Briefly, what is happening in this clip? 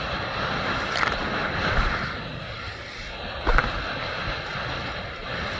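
Wind buffeting the microphone and water rushing past a kiteboard riding through choppy surf.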